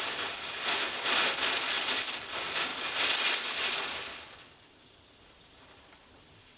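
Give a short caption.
Heavy thunderstorm rain pouring down.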